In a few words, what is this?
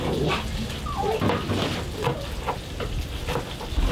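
animal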